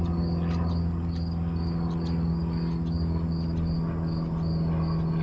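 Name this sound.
insect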